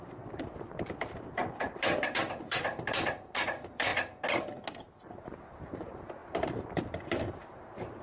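Sharp metallic clicks and clanks, a quick run of about three a second, then a few more a couple of seconds later, from the steel pivot and locking pin of a folding ROPS roll cage being worked by hand.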